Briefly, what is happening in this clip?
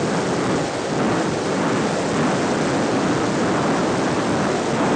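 Propeller motor of a small aircraft, heard onboard, running at a steady pitch.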